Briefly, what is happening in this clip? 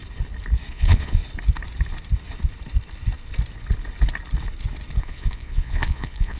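Mountain bike ride heard through a chest-mounted GoPro.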